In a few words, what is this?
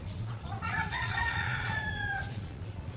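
rooster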